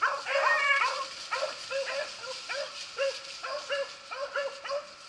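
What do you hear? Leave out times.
Beagles baying on a rabbit's trail.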